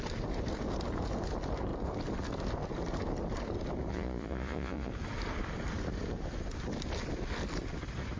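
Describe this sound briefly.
Wind rushing over the action camera's microphone on a mountain bike descent, over the steady rumble of tyres rolling on loose gravel and rock, with frequent small clicks and rattles from the bike and the stones.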